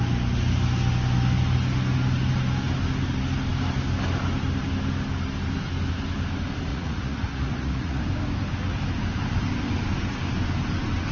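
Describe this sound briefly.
Caterpillar 320D excavator's diesel engine running under hydraulic load, its pitch rising and falling as it digs and swings, over the idle of a diesel dump truck.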